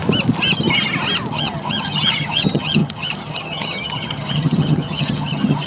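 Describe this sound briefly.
Gulls calling.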